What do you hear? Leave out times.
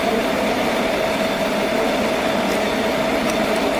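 Pillar drilling machine running steadily, its twist drill cutting into a round metal workpiece.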